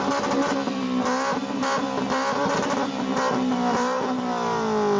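Straight-piped exhaust of a lowered Toyota Altezza, its engine revved in short repeated throttle blips with sharp cracks between them. The revs drop off near the end.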